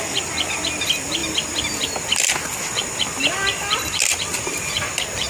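A bird chirping rapidly, with short, evenly spaced high notes at about five a second. Two brief, sharp noises stand out above the chirping, about two and a half and four seconds in.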